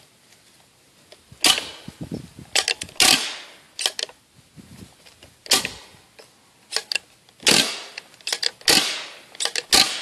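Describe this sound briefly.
CO2-powered paintball marker firing about a dozen irregularly spaced shots, some in quick pairs, with fainter clicks between them; the CO2 supply is running low.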